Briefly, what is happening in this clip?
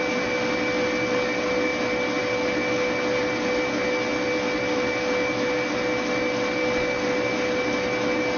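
Electric stand mixer motor running at high speed, a steady whine over a whirring hiss, its wire whisk whipping egg whites for meringue in a stainless steel bowl.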